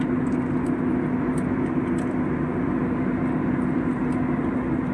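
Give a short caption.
Steady in-flight drone of a jet airliner heard inside the passenger cabin, from its turbofan engines, with a constant low hum running through it.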